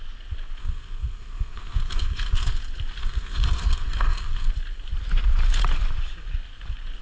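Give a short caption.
Mountain bike descending a dirt trail, heard from a rider-worn camera: wind rumbling on the microphone, tyres on dirt, and frequent clicks and rattles from the bike over bumps.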